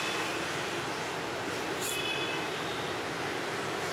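Steady city street traffic noise from passing motorbikes and cars, with a brief faint high ring about two seconds in.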